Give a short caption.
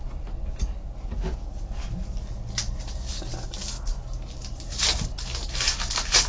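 Foil trading-card pack being torn open by hand: a few light clicks of cards being handled.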